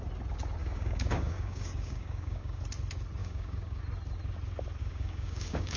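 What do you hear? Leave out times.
Game drive vehicle's engine running in a low steady rumble.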